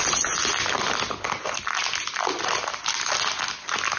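Plastic wrapper of a pack of Ringo biscuits crinkling and rustling in a run of irregular crackles as it is opened by hand.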